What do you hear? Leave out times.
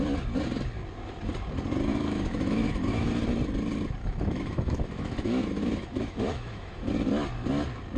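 Vintage dirt bike engine heard from on board, revving up and dropping back over and over as the rider opens and closes the throttle, with frequent knocks and rattles from the bike over rough ground.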